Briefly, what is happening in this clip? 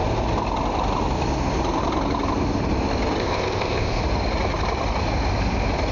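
Diesel train running steadily: a continuous engine drone over a heavy low rumble.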